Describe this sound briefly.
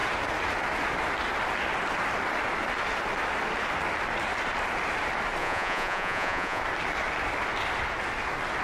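Audience in a concert hall applauding.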